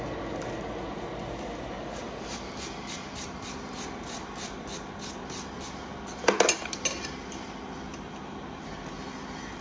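Hand hammer striking red-hot twisted steel wire rope on an anvil. A quick cluster of two or three sharp blows a little past halfway is followed by a lighter one. Under it runs a steady background rush, and there is faint rapid ticking in the first half.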